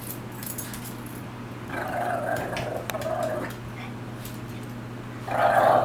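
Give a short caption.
Small dogs play-fighting, with two bouts of growling.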